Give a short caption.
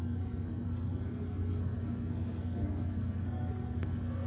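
A steady low hum.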